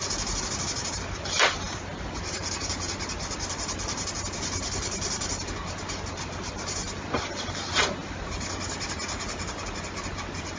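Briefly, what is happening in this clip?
Yellow felt-tip pen colouring in on paper.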